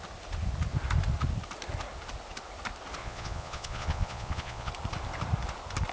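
Hoofbeats of a ridden Icelandic horse moving at a brisk gait over firm ground, a quick run of sharp clip-clop strikes. A low rumble swells about half a second in.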